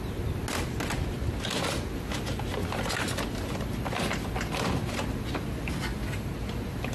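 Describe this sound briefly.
Nissan Versa Note's plastic radiator cooling-fan assembly knocking and scraping as it is worked down into place against the radiator: a scatter of irregular short knocks and clicks.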